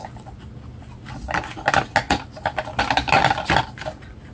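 Small plastic clicks and taps as a loose piece of a toy friction car is pressed back into its place. The clicks come in an irregular run starting a little over a second in.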